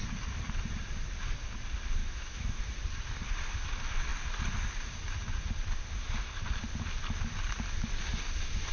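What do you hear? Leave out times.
Skis sliding and scraping over groomed snow during a downhill run, a steady hiss that swells in places, with wind rumbling on the microphone.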